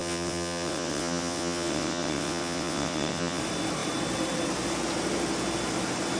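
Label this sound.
backhoe loader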